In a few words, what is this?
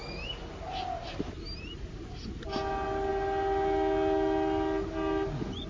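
train horn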